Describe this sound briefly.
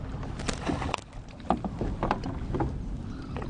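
Wind rumbling on the microphone and lake water slapping against a bass boat's hull, with a hooked bass splashing at the surface as it is brought to the net.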